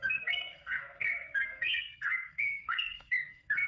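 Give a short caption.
Yellow-vented bulbul (trucukan) singing lustily: a continuous run of rapid, bubbly chirping phrases.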